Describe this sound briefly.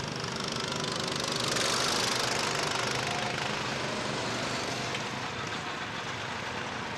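Go-kart engines running as karts drive around the track.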